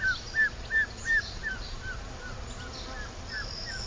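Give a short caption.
Countryside dawn chorus: several birds singing and chirping, with repeated runs of quick short notes and sharper high chirps, over a low steady background rumble.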